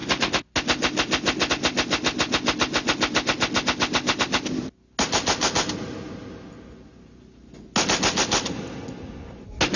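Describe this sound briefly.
Vickers Model 1912 water-cooled, belt-fed machine gun firing in automatic bursts. There are a couple of short bursts first.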